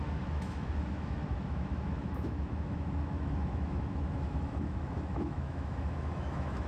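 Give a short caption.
Two BNSF diesel locomotives, a GE Dash 9-44CW leading, approach and pull past hauling a double-stack intermodal train: a steady low engine rumble that grows louder as they near.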